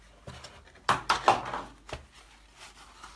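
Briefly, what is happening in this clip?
Cardboard box and packaging being handled: irregular bursts of rustling and scraping of cardboard inserts and the laptop's plastic-like sleeve, with a few sharp knocks.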